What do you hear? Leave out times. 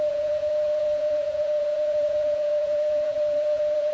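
Steady single-pitch CW sidetone of about 600 Hz, beginning with a click a moment in. It is the transmitter held key-down to drive a Heathkit SB-220 linear amplifier while the amplifier's plate and load are tuned.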